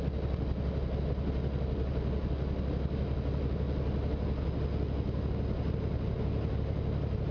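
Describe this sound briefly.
Semi-truck's diesel engine running steadily at highway cruise, a constant low drone mixed with road and wind noise, heard from inside the cab.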